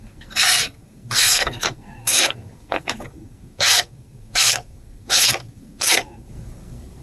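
Freshly sharpened Spyderco Para 3 Lightweight folding knife slicing through lined notebook paper in about ten short strokes, a sharpness test of the new edge. The strokes stop about six seconds in.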